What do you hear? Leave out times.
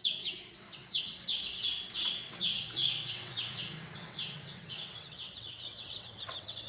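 Domestic chicken chicks peeping.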